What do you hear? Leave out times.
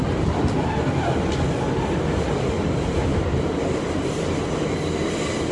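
New York City subway car in motion, heard from inside: a steady rumble and rattle of the wheels on the track.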